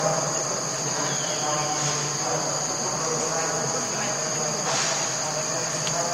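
Steady, high-pitched insect chorus in the forest, with faint short pitched calls underneath.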